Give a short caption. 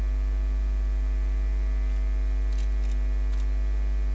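Steady electrical mains hum: a strong low drone with a stack of higher overtones, unchanging throughout. A few faint, short high chirps sound above it now and then.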